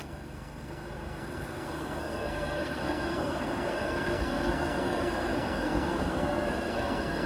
Sound effects > Vehicles
A tram passing by from distance on Insinöörinkatu 23 road, Hervanta aera. Recorded in November's afternoon with iphone 15 pro max. Road is wet.
rain, tampere, tram